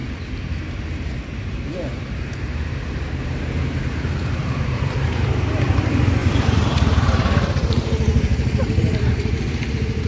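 Low outdoor rumble of a road vehicle's engine, growing louder over several seconds, with a faint steady tone in the last couple of seconds.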